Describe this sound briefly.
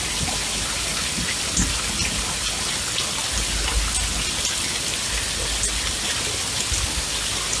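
Steady rain: an even hiss of falling rain with single louder drops tapping now and then.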